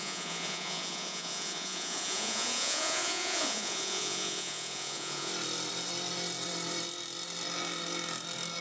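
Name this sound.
model aircraft engine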